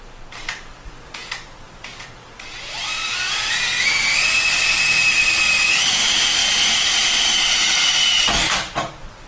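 DeWalt XR cordless drill boring a 1/8-inch pilot hole into a car's trunk-lid body panel. After a few brief clicks, the motor's whine rises in pitch in steps as it speeds up, holds high, then cuts off suddenly about eight and a half seconds in.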